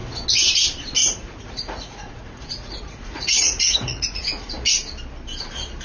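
Masked lovebird cracking and husking sunflower seeds in its beak: a handful of short, crisp cracks at irregular intervals.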